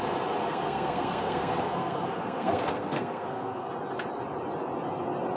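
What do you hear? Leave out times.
Steady engine and road noise inside a truck cab while driving.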